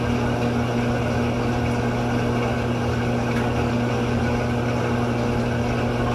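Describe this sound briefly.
Electrolux top-loading washing machine on its spin cycle, centrifuging wet sneakers. The motor and drum give a steady hum.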